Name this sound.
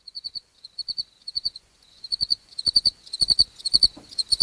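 chirping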